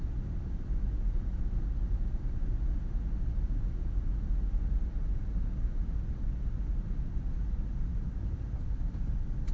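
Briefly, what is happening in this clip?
A car driving, with a steady low rumble of engine and road noise that swells and eases slightly.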